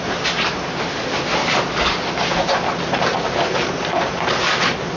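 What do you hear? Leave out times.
Rustling and light clattering of things being handled.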